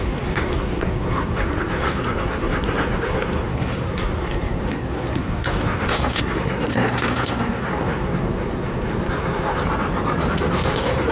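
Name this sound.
dog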